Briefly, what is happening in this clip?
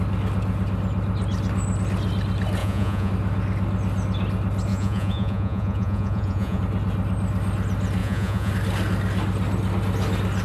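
Narrowboat's diesel engine running steadily at cruising speed, a constant low throb.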